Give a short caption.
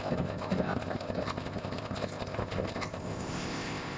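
Water hissing and splashing along a sailboat's hull as it motors through flat calm sea, with a steady low engine hum beneath.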